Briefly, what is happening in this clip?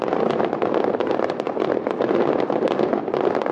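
Aerial fireworks display: a dense barrage of shells bursting in rapid, continuous crackling and popping.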